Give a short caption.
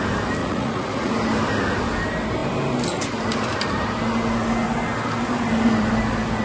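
Shark upright vacuum running steadily while pushed over a carpeted area rug: a continuous motor hum and suction rush with a steady low tone.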